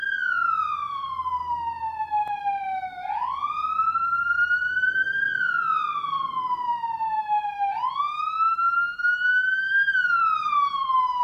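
Emergency-vehicle siren in a slow wail, its pitch sweeping up and then down about once every four to five seconds.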